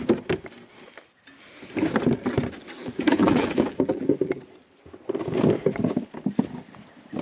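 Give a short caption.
Plastic front fender-well liner of a Kia Telluride being flexed and worked out of the wheel well.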